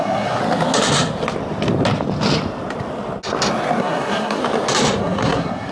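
Skateboard wheels rolling on smooth concrete with a steady rumble, broken by several sharp clacks of the board.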